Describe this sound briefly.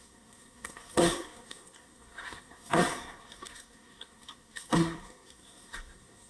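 A heavy wooden pole beating the trunk of a Siberian pine to knock its cones down.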